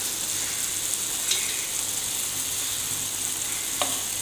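Thin hilsa fish curry boiling hard in a frying pan, a steady bubbling sizzle from the oily broth. A couple of faint ticks come through, one about one and a half seconds in and one near the end.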